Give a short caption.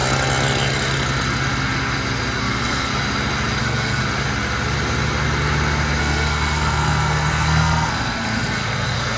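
Gas backpack leaf blowers running.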